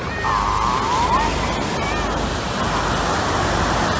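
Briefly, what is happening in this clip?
Distant roar of the Red Arrows' BAE Hawk T1 jets flying in formation.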